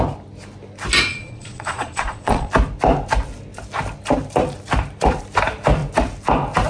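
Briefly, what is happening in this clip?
Wooden pestle pounding grilled oyster mushrooms into a chili paste in a wooden mortar.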